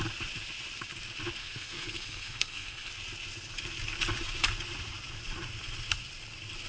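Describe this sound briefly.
Mountain bike rolling along a dirt trail: steady tyre noise on dirt and gravel, broken by scattered sharp clicks and rattles from the bike over bumps.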